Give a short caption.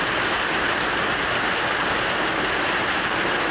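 Steady rain falling, an even hiss of rain on surfaces that holds constant throughout.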